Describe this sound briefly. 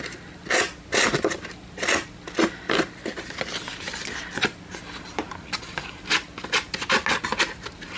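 Open scissor blades scraping along the edge of embossed cardstock in an uneven series of short, sharp strokes, roughing up and fraying the paper edge to distress it.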